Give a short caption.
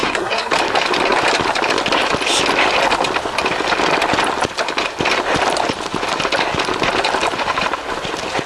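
Mountain bike jolting over a rough grass-and-dirt trail, heard from a handlebar-mounted camera: a steady clatter of many quick knocks and rattles from the bike and mount over the bumps, under a constant rushing noise.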